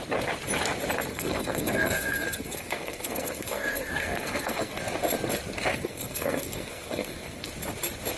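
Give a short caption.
Mountain bike running down a rough forest singletrack, with tyres rolling over dirt, roots and rocks. The bike rattles and knocks irregularly over the bumps, with a rushing noise that swells and fades with speed.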